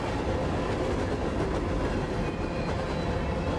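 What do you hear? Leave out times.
Empty covered hopper cars of a CSX unit grain train rolling past, a steady rumble and clatter of steel wheels on rail with a thin steady whine running under it.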